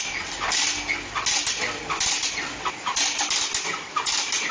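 Band saw blade setting machine (a 'Chapra machine') running, its mechanism clacking in an even rhythm, one short metallic clack about every 0.8 s, as its small piston works on the bandsaw blade.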